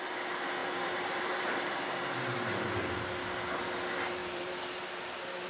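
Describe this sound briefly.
Hydraulic machinery of a ferry's internal car-deck ramp running as crew lower the ramp: a steady mechanical drone with hum tones.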